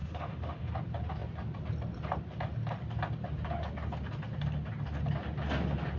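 A flat stick scraping droppings out of a small clay dish in quick, irregular strokes.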